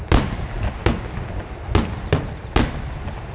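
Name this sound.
fireworks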